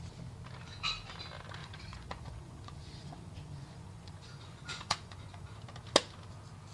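Plastic parts of a Bruder CAT telehandler toy clicking and clattering as they are handled, with two sharp clicks about a second apart, the second the loudest.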